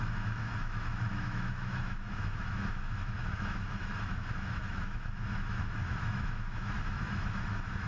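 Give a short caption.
BMW E92 M3's V8 engine running steadily while cruising at road speed, with a constant rush of road and wind noise, heard from a hood-mounted camera.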